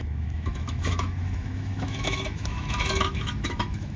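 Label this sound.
metal clinking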